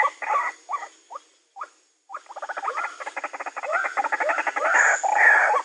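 White-breasted waterhen calling with repeated croaking notes. The notes thin out and stop briefly about two seconds in, then resume as a fast chattering run before the slower croaks return near the end.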